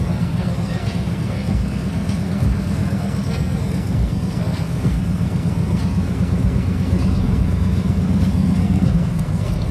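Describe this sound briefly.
Car engines in street traffic.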